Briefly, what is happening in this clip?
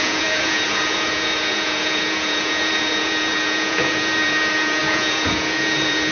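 Stainless-steel wet/dry shop vacuum running steadily, sucking up cleaning slurry from a hardwood floor.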